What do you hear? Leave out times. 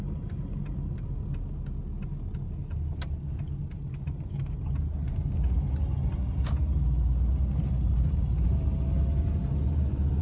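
Dodge Neon Sport Coupé's four-cylinder engine and road noise heard from inside the cabin while driving slowly along a street.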